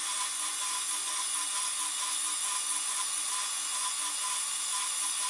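Shop-built surface grinder's wheel grinding the top of a cast-iron lathe carriage gib, heard faintly as a steady hiss with a regular pulse a few times a second.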